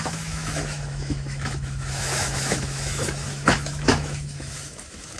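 Fishing gear being handled and set down on the floor mats of an ice-fishing shelter: rustling and two sharp knocks close together, over a steady low hum that stops about five seconds in.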